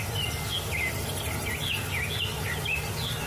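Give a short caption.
Outdoor nature ambience.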